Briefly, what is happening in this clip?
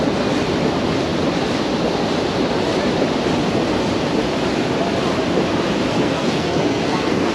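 Steady rushing wind noise on a GoPro action camera's microphone, even throughout with no distinct events.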